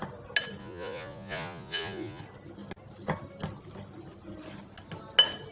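Dry flour and cocoa mix being stirred in a bowl: a utensil scrapes around the bowl and taps its side in irregular clicks, the loudest about five seconds in.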